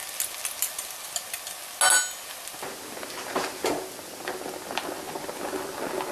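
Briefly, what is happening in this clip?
Kkakdugi fried rice sizzling in a stainless steel frying pan while a metal spatula stirs and scrapes through it, with sharp clinks of the spatula against the pan.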